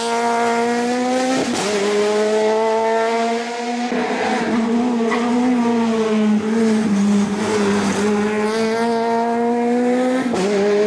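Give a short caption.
Rally car engines revving hard, the pitch climbing and dropping again and again through gear changes.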